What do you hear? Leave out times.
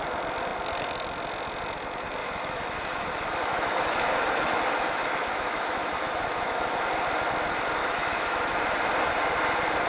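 Onboard audio from an electric RC glider in flight: a steady hum of several constant tones over a rushing noise.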